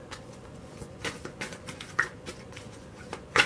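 Tarot cards being shuffled and handled: a string of light, irregular card snaps and flicks, the loudest just before the end.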